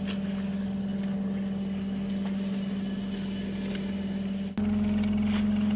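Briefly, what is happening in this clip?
Motor machinery on a fishing boat running with a steady hum.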